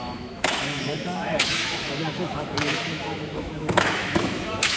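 Hand-pelota rally: a leather pelota struck by bare hands and smacking off the fronton's walls, about six sharp cracks, each echoing through the hall.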